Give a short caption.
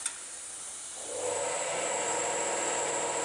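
A few light metallic clicks of a spanner on a pipe union.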